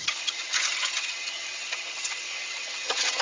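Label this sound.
wood handling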